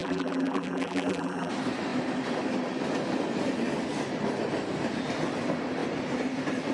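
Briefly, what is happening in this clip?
Freight train cars rolling past close by: a loud, steady rolling noise of wheels on rail with a constant hum running through it.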